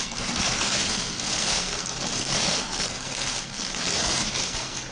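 Loud, uneven rustling and scraping from a cardboard earbuds box being handled and turned close to the microphone, with a few small ticks. The noise cuts off sharply at the end.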